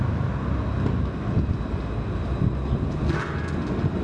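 Small hard urethane wheels rolling over pavement with a steady rumble, and a brief scraping hiss a little over three seconds in.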